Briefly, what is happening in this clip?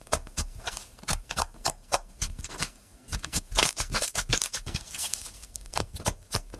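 Hands squishing, stretching and poking soft slime, making rapid runs of sticky clicks and pops that come in clusters with short quieter gaps between.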